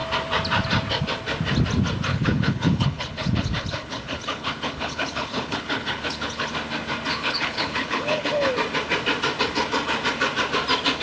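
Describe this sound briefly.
Norfolk & Western 611, a J-class 4-8-4 steam locomotive, approaching with a rapid, steady exhaust beat.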